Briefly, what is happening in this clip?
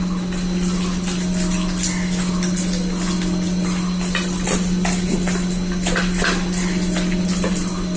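Pomeranian dogs eating rice from steel bowls: faint scattered clicks and smacks of chewing and licking, over a steady low hum.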